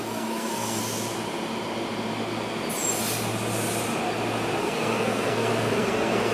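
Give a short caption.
SEPTA Silverliner V electric multiple-unit train pulling out of a station, growing louder as it gathers speed. There is a steady low electrical hum, a faint whine that climbs slightly in pitch, and the rumble of wheels on rails, broken by a few brief hisses.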